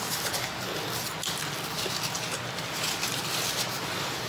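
Paper napkin rustling faintly as it is rubbed and crumpled between the hands, with one short sharp tick about one and a half seconds in.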